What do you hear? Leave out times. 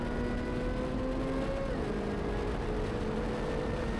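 High-performance sports car engine at full throttle on a race track, its pitch climbing slowly in a high gear.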